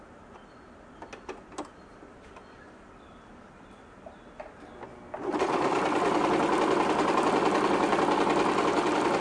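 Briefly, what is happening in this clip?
Electric domestic sewing machine stitching through waxed cotton duck canvas.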